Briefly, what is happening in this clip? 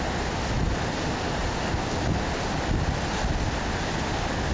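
Strong storm wind buffeting the microphone in gusts, over the steady rush of wind-driven waves breaking across a river.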